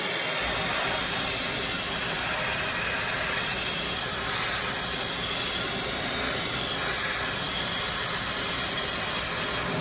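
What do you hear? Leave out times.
Power sprayer's cleaning wand spraying a steady hissing jet of water into an open engine valley, washing out caked oil grime.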